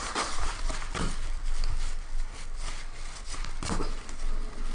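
Panini Contenders football trading cards being handled and flipped through: soft rustling with a few short, sharp clicks.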